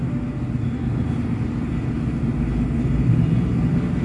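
Low, steady background rumble, swelling slightly about three seconds in.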